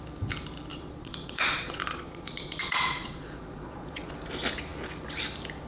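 Close-up mouth sounds of eating shellfish: a few sharp wet smacks and clicks of lips and tongue while seafood meat is sucked from the fingers and chewed, the loudest about three seconds in.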